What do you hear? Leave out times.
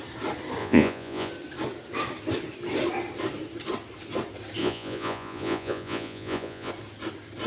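Pigs in a pen: soft, irregular grunting and scratchy rustling.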